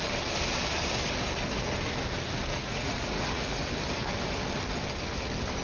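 Steak bites frying in a pan: a steady, gentle sizzle that fades slightly.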